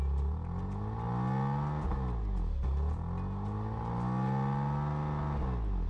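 BMW M2 CS's twin-turbo 3.0-litre straight-six (S55), heard from behind at the exhaust, idling and then revved twice. Each rev climbs and falls back over about two seconds before the engine settles to idle near the end. The revs are kept moderate because the nearly new engine is still being run in.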